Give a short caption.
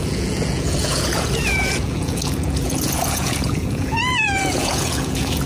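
Small waves washing over a pebble shore, with a steady low hum underneath and short crackles from the stones.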